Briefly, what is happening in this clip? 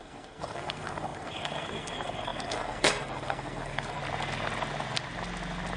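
Thick dal sambar with drumstick pieces bubbling at a rolling boil in an open pressure cooker, the vegetables cooking in the dal.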